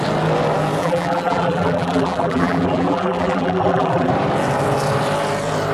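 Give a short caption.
Super late model race cars' V8 engines running on the track at racing speed, a continuous roar whose pitch rises and falls again and again as the cars go through the turns and down the straights.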